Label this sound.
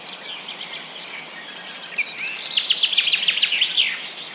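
bird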